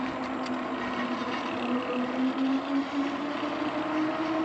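Mooncool TK1 electric trike's motor whining as it is ridden. The pitch dips about two seconds in and then climbs slightly, over a steady rushing noise.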